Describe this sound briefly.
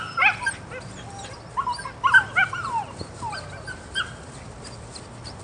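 Nine-week-old Belgian Malinois puppy yapping and yipping in rapid, high-pitched barks, excited while chasing and grabbing at a rag.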